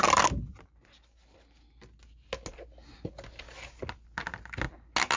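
An interchangeable Erin Condren notebook cover being pulled off its metal spiral coil: two loud rustling scrapes, one just after the start and one near the end, with light clicks and rustles of the cover against the coil between.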